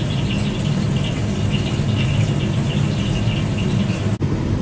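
Steady restaurant-kitchen ambience: a low hum with a high, flickering hiss above it, like tempura oil sizzling under the fryer hood. The sound drops out briefly about four seconds in.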